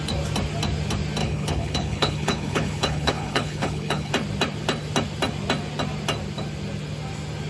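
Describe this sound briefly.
Welder's chipping hammer striking a steel weld again and again, chipping off slag.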